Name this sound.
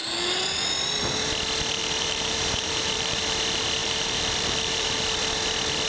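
RC helicopter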